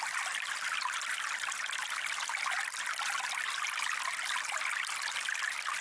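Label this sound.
running water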